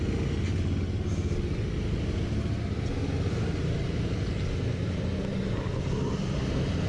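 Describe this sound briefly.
Motorcycle engine running steadily and low without a break, with street traffic.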